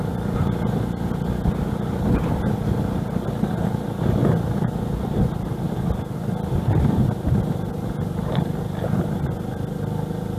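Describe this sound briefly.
TVS XL 100 moped's small single-cylinder four-stroke engine running steadily while riding over a gravel road, with irregular knocks and jolts from the rough surface.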